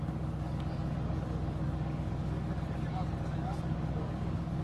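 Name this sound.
car engine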